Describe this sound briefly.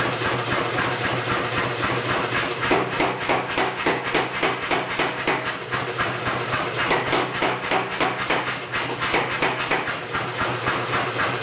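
Say-Mak pneumatic power hammer striking hot steel in a fast, steady run of blows, rounding up the edge of a punched steel disk.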